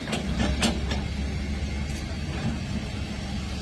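Heavy engine running with a steady low rumble, with a few sharp knocks in the first second.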